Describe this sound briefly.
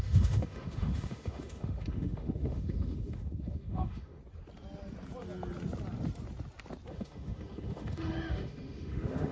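Beef cows mooing.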